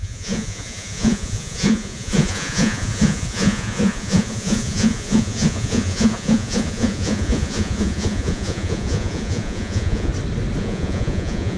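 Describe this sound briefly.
Narrow-gauge steam locomotive starting away with a hiss of steam.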